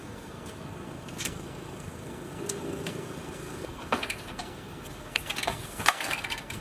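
Clicks, knocks and rattles of a small motorcycle being wheeled out through a doorway by hand, most of them around the middle and toward the end, over a steady low hum.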